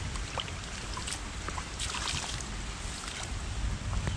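Rain falling on shallow running water among weeds: a steady wash of water with scattered drips and small splashes.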